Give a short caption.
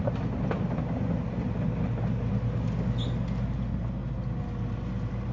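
Tracked excavator's diesel engine running steadily under load.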